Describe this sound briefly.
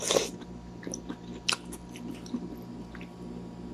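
A person chewing a mouthful of instant noodles with onion and tomato, faint and close, with a few small crunches and mouth clicks.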